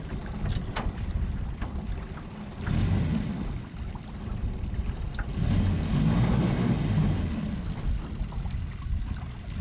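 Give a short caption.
Wind buffeting the microphone, a low rumble that swells and eases in gusts several times.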